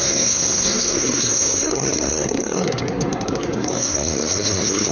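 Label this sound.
fishing reel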